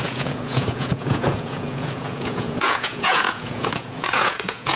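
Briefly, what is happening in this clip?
Packing noises: knocks, clicks and scrapes of plastic containers and jar lids being handled and set into a styrofoam box, over a steady low hum.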